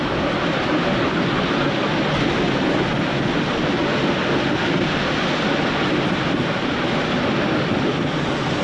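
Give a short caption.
Miniature railway train running on its track, a steady rumble and rattle of wheels on rail.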